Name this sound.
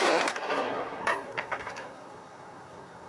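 rifle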